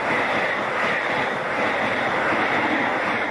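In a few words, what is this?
train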